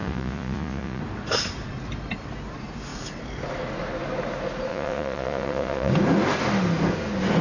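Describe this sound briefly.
Mercedes C63 AMG's 6.2-litre V8 heard from inside the cabin while being driven, revving up and easing off a few times.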